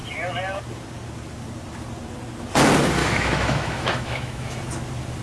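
A single shot from a 20 mm Oerlikon GAM-B01 deck cannon, fired as a warning round at a ship's bow: one sharp report about two and a half seconds in, ringing away over about a second. The ship's engine hums steadily underneath.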